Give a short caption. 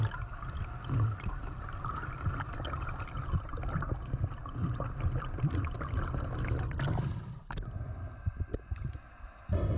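Water rushing and gurgling around an underwater camera as a freediver swims, with many scattered clicks and crackles.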